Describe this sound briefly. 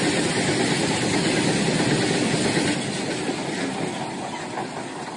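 Double-stack container freight wagons rolling past, a loud steady rumble with the clatter of wheels on the rails.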